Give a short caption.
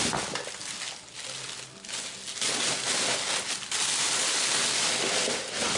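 Thin plastic bag crinkling and rustling loudly as shoes are wrapped in it and handled, in uneven bursts with brief pauses.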